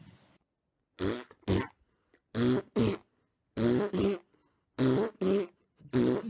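Short two-part vocal sounds, the pair repeated five times at an even pace about a second apart, with silence between.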